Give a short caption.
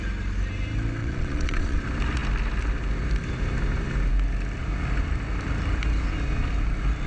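Engine and drivetrain of the vehicle carrying the camera, heard from on board as it drives across a gravel lot: a steady low rumble with road and wind noise.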